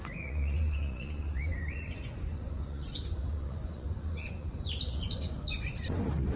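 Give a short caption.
Songbirds chirping and singing in the trees, short calls and quick sweeping phrases overlapping throughout, over a low steady hum.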